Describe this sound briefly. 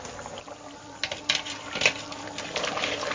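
Metal spatula stirring a metal pot of simmering beef trotter (cow-leg) nihari, with irregular sharp clinks of the spatula against the pot over a steady bubbling of the broth.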